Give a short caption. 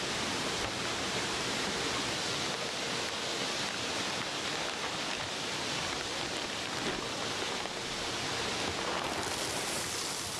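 Steady rushing and splashing of water pouring into indoor salmon-farm tanks.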